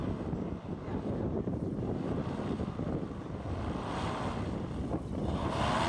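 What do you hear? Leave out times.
Paramotor trike's engine and propeller running in flight, the pitch rising and falling as it swings around and passes close by, with wind noise on the microphone.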